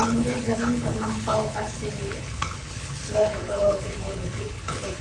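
Salted terubuk fish and shallots sizzling in a non-stick wok as a wooden spatula stirs and scrapes through them, with scattered short clicks.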